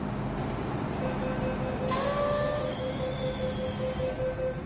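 Rapid, evenly pulsing warning beeps of an MTR M-Train's door-closing signal, lasting about three and a half seconds over the train's steady hum, with a short hiss of air about two seconds in.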